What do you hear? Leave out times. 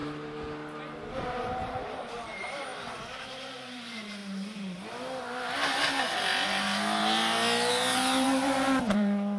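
Rally cars at full speed on a tarmac special stage, engines revving high and dropping in steps at each gear change.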